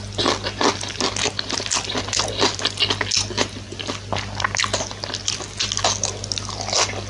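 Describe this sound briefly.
A person chewing and crunching a meal of fried tilapia and rice close to the microphone, eating by hand: many irregular sharp crunches and clicks. A steady low hum runs underneath.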